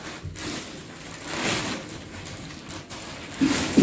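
Rustling of clear plastic packaging and a woollen top being handled on a table, with a short louder sound near the end.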